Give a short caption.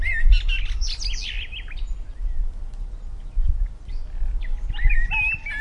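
Small birds chirping and twittering.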